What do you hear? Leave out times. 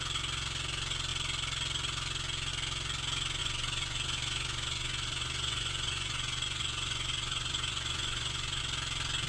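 Engine of a motorized bamboo-outrigger boat (bangka) running steadily under way, with a constant rush of water and wind.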